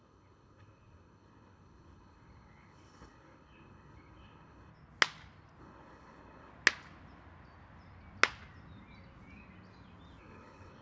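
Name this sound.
wooden boards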